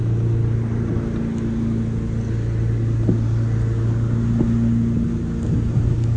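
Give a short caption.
A steady low motor hum at constant speed and pitch, with a few faint clicks over it.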